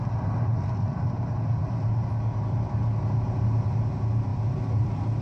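The Mirage volcano attraction erupting: a steady, loud low rumble with an even rushing noise over it, easing slightly near the end.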